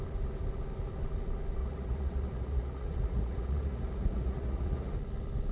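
Jeep Cherokee XJ driving: steady engine and road rumble with a constant drone.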